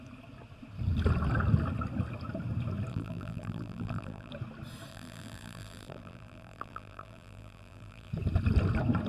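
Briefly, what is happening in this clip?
Scuba regulator breathing underwater.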